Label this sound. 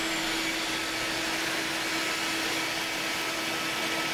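vacuum cleaner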